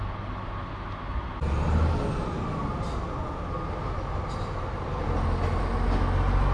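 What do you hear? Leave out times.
Diesel engine of a yellow Plasser & Theurer track tamping machine running as it travels along the rails.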